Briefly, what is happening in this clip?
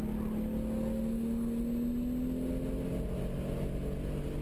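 Hyundai Genesis Coupe's 3.8-litre V6 pulling hard on track, heard from inside the cabin. Its pitch climbs slowly and jumps abruptly several times as gears change.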